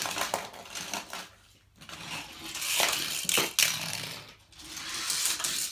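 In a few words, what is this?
toy car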